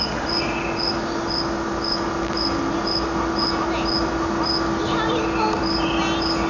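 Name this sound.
cricket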